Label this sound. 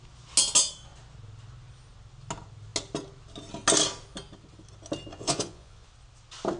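hammer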